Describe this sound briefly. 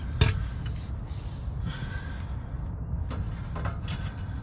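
Scraping, rubbing and clunking of a metal MBRP exhaust muffler being handled and fitted onto the exhaust pipe under a pickup truck.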